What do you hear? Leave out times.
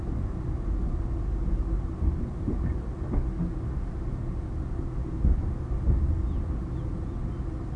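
Indian Railways passenger coach running on the line, heard from its open door: a steady low rumble of wheels on rail, with irregular clanks as the wheels pass over rail joints.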